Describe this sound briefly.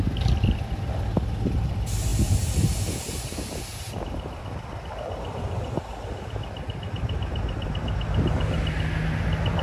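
Truck diesel engines running as the trucks roll past.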